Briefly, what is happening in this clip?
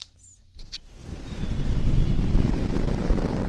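Fluffy makeup brush worked against the microphone.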